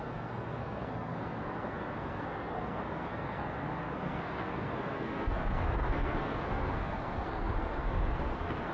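Jet airliner on approach: a steady rush of engine noise, with wind buffeting the microphone in low gusts from about halfway through.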